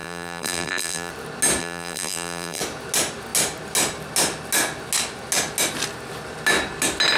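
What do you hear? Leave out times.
Hand hammer striking a welding-heat steel bar on an anvil, forge welding two scarfed bars into a square corner.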